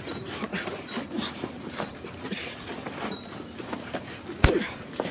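Two men struggling: scuffling and clothing rustle with grunts and heavy breathing. One sharp knock comes about three-quarters of the way through.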